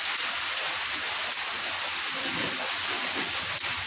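Sparse small metallic clicks and taps from hands and a small tool fitting and tightening a gearshift part inside an opened 100cc four-stroke motorcycle gearbox, the sharpest about three and a half seconds in, over a steady hiss.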